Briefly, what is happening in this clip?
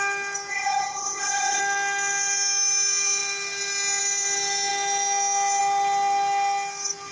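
CNC router spindle whining steadily at a high pitch while its bit mills aluminum-plastic composite panel and acrylic sheet, with cutting noise over the tone.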